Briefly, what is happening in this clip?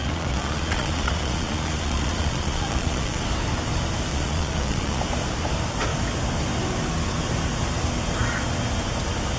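Steady rushing outdoor background noise with a strong low rumble, broken only by a few faint ticks.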